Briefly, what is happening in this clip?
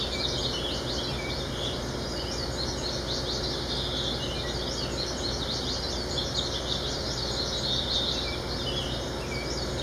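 Many birds chirping and twittering in a dense, continuous chorus, with a few short falling whistles, over a low steady hum.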